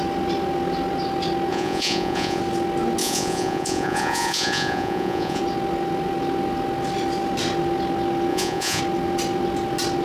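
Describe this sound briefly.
Steel flat bars of a window grill frame being handled on a concrete floor: scattered light metal clicks and knocks over a steady hum.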